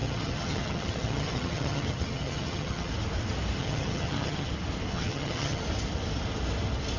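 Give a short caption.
Container freight train's loaded flat wagons rolling steadily past: a continuous rumble of steel wheels on the rails.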